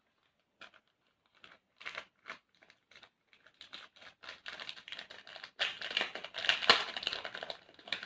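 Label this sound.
plastic packet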